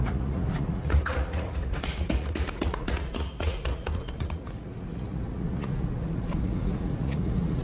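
Gloved hands kneading and pressing ground beef in a stainless steel bowl: irregular thuds and taps of meat against meat and bowl, over a steady low hum.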